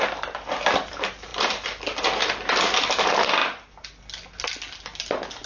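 Hands raking and scooping through a big pile of makeup products: tubes, compacts, palettes and packaging clattering and rustling against one another. The sound is dense for about three and a half seconds, then thins to a few scattered clicks.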